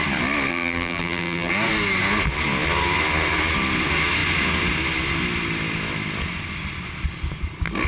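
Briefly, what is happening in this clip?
Dirt bike engine revving up and down over and over as the rider accelerates and shifts around a motocross track, heard close from a helmet-mounted camera, with a few sharp knocks.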